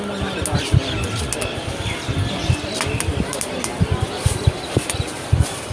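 Corn cobs roasting over glowing charcoal in a clay brazier, with irregular sharp crackles and pops from the coals and cobs. Faint street chatter and bird chirps sit behind.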